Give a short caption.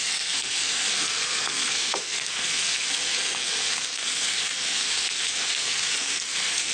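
Pork belly, pork neck, marinated pork and marinated duck sizzling steadily as they fry in their fat on a large flat griddle.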